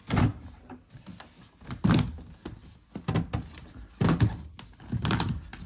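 Corrugated plastic exhaust hose of a Hisense portable air conditioner being pulled and stretched by hand, giving several short thunks and plastic rustles spaced about a second apart.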